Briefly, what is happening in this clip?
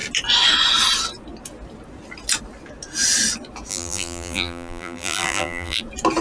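Eating sounds: scattered sharp clicks and taps of chopsticks and spoons against plastic and paper takeout containers.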